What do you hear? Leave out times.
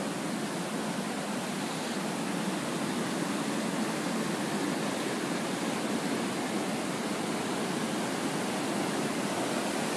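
A large waterfall with heavy, churning flow, rushing steadily and growing slowly louder.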